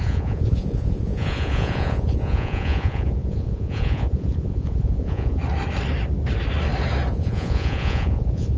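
Washable felt-tip marker drawn across watercolour paper in short repeated strokes, a soft scratchy scribbling about once a second, over a low steady hum.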